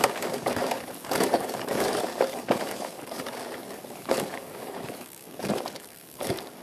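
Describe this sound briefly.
Mountain bike descending a rough downhill trail: tyres rolling and crunching over dirt and rock, with frequent irregular rattles and knocks from the bike over the bumps.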